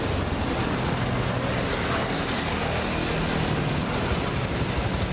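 Steady road traffic noise with a low rumble from passing vehicles.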